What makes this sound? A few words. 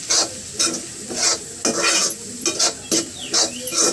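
spatula stirring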